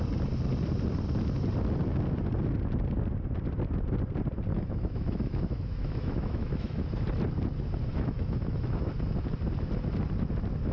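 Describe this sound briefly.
Exhaust of an LLY Duramax 6.6-litre V8 turbo-diesel pickup while driving, heard right at the tailpipe, mixed with heavy wind and road rush on the microphone.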